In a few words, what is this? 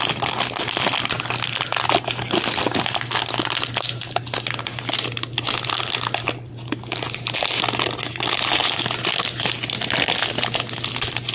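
plastic bag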